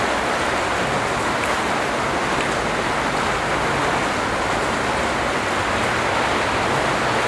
gimnazija, Maribor, Slovenia - raindrops and needles
rain from the 2nd floor of maribor's 2. gimnazija highschool building, with the mics near a row of slightly open floor-to-ceiling windows. in the background can be heard sounds coming from ignaz schick, martin tétrault, and joke lanz's turntable workshop, taking place on the other side of the building.
26 August 2012, ~14:00